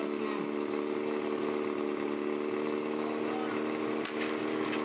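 Portable fire pump engine running at a steady, unchanging pitch. About four seconds in a sharp crack, then scattered clattering as the team sets off.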